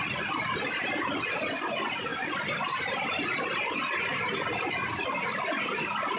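Rain falling steadily on a wet concrete rooftop, an even, unbroken patter.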